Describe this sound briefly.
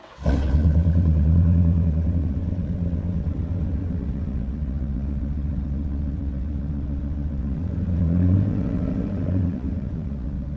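Cold start of an OBS Chevy pickup's 5.7 Vortec V8 through a Flowmaster Super 44 muffler, catalytic converters kept.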